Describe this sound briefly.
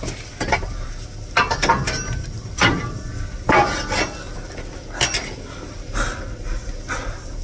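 A metal tool knocking, clinking and scraping against the frame and logs of a wood fire's firebox: irregular strikes, a few with a brief metallic ring.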